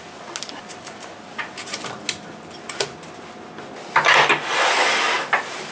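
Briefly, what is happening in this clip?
A heavy half log being handled and twisted onto a lathe's screw chuck: a few light knocks.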